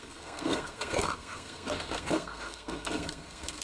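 A knife blade shaving curls from a wooden stick while carving a feather stick: several uneven scraping strokes of the edge along the wood.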